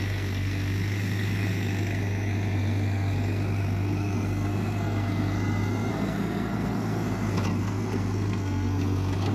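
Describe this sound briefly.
JCB backhoe loader's diesel engine running steadily with a low, even hum.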